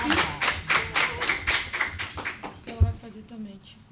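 A roomful of people applauding, the clapping thinning out and dying away over the first three seconds. A short low thump about three seconds in, then low voices.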